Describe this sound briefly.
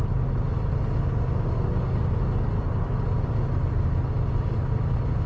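Tractor-trailer's diesel engine idling with a steady low rumble.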